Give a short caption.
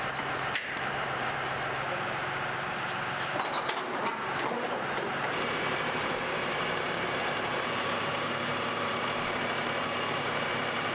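Diesel engine of a John Deere compact tractor running steadily, its pitch stepping to a new steady note a few times.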